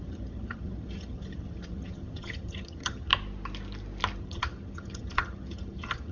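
Wooden spoon mashing and stirring avocado with diced tomato and onion in a bowl: irregular soft wet squelches and clicks, thickest in the middle and second half.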